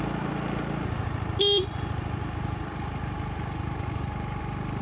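Motorbike engine running steadily while riding, with one short horn beep about one and a half seconds in.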